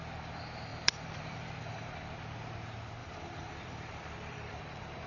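Steady outdoor background with a low hum, broken about half a second in by one short, sharp crack.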